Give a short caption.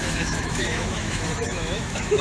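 A car drives slowly past close by.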